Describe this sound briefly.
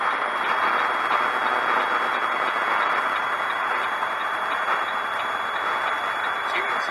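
Steady road and engine noise inside a moving truck's cab, picked up by a dashcam microphone, with a faint steady high whine.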